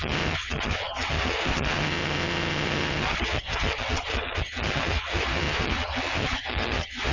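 A steady buzzing hum with many evenly spaced overtones, unbroken except for brief dropouts, and no speech.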